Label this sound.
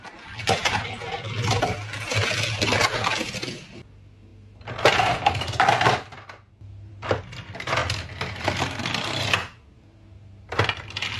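toy car track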